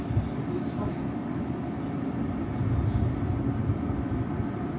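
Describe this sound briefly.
Steady low rumble of room noise in a yakiniku restaurant, with faint voices in the background.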